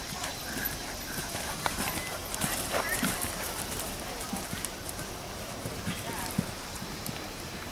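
Hoofbeats of a horse cantering on sand arena footing, a series of soft low thuds, with people talking in the background.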